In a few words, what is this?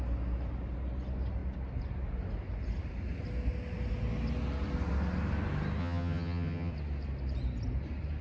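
freight train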